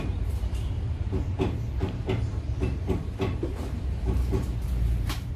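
Hands splashing and rubbing water over a wet long-haired cat in a stainless steel sink: irregular wet splashes and knocks, several a second, over a steady low rumble.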